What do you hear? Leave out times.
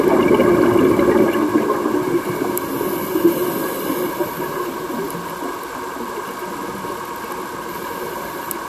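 A scuba diver's regulator heard underwater.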